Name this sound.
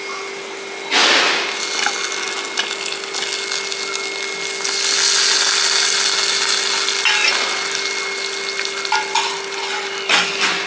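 sizzling ghee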